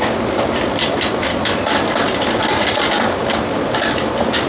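Irregular light clicks and taps of hand work on a vertical-blind mounting bracket at the top of a window frame, a few to the second, over a steady hiss.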